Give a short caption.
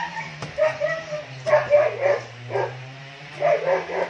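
A dog barking in quick runs of barks, several bursts of them, over a low steady hum, with a couple of sharp knocks.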